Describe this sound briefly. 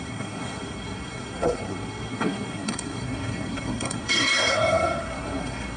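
JCB 140 tracked excavator's diesel engine running steadily as the boom works the bucket down off the truck.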